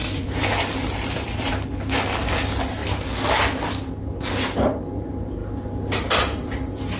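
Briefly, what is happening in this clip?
Pearl sugar shaken from a crinkly foil bag and scattered over a tray of cinnamon buns.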